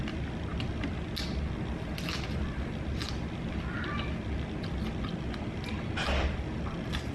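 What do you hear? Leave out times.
A strawberry topped with canned whipped cream being eaten.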